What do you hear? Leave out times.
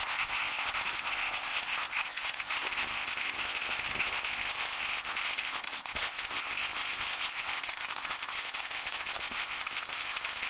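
Mountain bike clattering over a bumpy dirt trail, heard through a camera mounted on its handlebars: a steady rattle of the bike and mount with tyre noise on the dirt.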